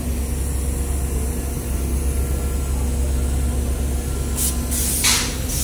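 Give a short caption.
Paint-spraying rig at work on a ship's steel hull: a steady machine hum under a constant hiss.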